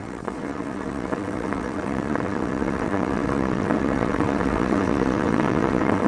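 A steady engine-like drone with two constant low tones, growing gradually louder, dotted with faint scattered clicks.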